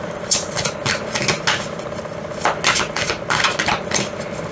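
A tarot deck being shuffled by hand, overhand style: faint quick patters of card edges slapping and sliding against each other, in several short flurries.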